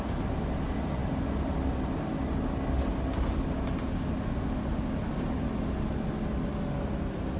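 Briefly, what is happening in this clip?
Scania DC9 diesel engine of a Scania N94UD double-decker bus heard from inside the lower deck.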